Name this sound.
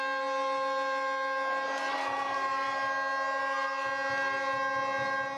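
horn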